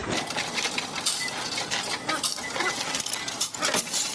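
Loose coins clattering and clinking in a Coinstar coin-counting kiosk's metal intake tray as they are pushed into the slot, over the machine's counting mechanism running with rapid clicking.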